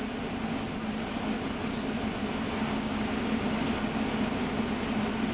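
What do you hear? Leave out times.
London bus engine and cabin noise heard from inside the bus: a steady low drone that grows gradually louder.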